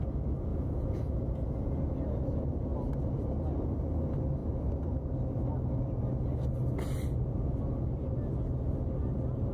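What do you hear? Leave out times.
Airliner cabin noise during the descent: the steady low roar of the jet engines and airflow heard from inside the cabin, with a faint steady hum. Four short clicks stand out over it.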